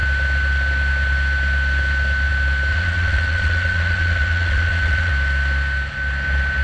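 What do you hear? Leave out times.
Turbine helicopter in flight, heard close up from outside the fuselage: a loud, deep, steady rotor drone under a steady high turbine whine.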